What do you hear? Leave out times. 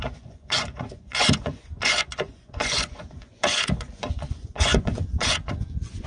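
Hand ratchet clicking as it is swung back and forth to tighten a nut on the diesel fuel filter bracket.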